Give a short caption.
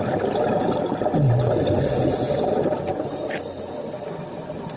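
Underwater breathing sounds of a diver.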